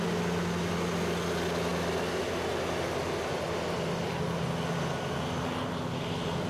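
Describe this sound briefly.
A Khivus air-cushion hovercraft running loud, the rush of its ducted air propeller over a steady engine drone whose pitch shifts a few times.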